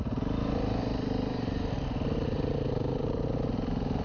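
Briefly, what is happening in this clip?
Enduro motorcycle engines running at low speed, the nearest a single-cylinder four-stroke Husqvarna FE 501, with repeated throttle blips that rise and fall in pitch.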